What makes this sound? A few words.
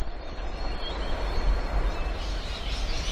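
diesel locomotive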